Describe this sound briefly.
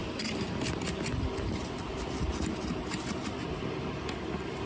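A thin metal tool and fingers scraping and picking dried, caked sand out of a small plastic RC boat hull.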